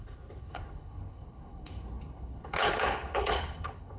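AA batteries being pressed into a plastic toy blaster's battery compartment: a few faint clicks, then a short burst of clicks and rattles about three seconds in.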